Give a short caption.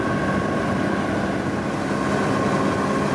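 Claas Lexion 740 combine harvester running while harvesting wheat: a steady engine drone under the whine of its threshing machinery.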